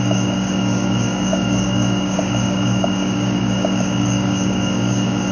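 Steady low machine hum with a thin, steady high whine above it and a few faint soft ticks.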